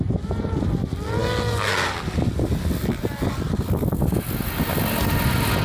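Electric RC helicopter, a SAB Goblin 570 driven by a KDE Direct 600XF-530 Generation 3 brushless motor on 12S, in flight. The whine of the motor and drivetrain and the rotor noise sweep up and down in pitch as it passes and comes down to land, loudest about two seconds in.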